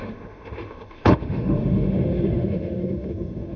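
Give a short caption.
Skateboard wheels rolling on a concrete floor, the rumble swelling and fading as the board passes, broken by about eight sharp clacks of the board popping and landing.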